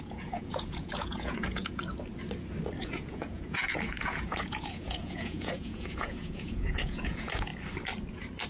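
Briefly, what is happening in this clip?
Close-up crunching and chewing of crispy glazed fried chicken, a string of irregular sharp crackles from bites into the crust.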